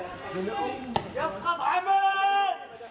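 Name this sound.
shouting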